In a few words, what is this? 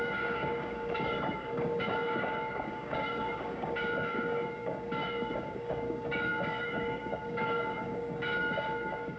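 bell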